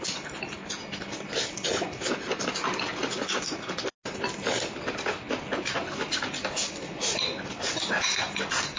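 Table eating sounds: chopsticks clicking against porcelain bowls, with noodles being slurped and chewed, many short clicks throughout. The sound cuts out completely for a moment about three and a half seconds in, and the clicking grows busier near the end as broth is drunk from a bowl.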